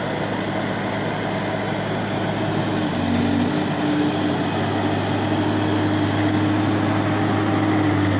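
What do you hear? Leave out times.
Case 570ST backhoe loader's diesel engine running close by with a steady, loud note.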